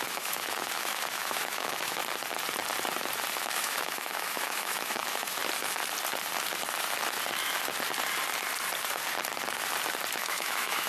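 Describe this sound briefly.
Steady rain falling, with many small drops and drips pattering on nearby surfaces.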